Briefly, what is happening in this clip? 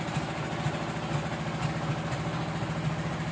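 Sawmill band saw running steadily as it cuts through a large log, with a held tone over its hum.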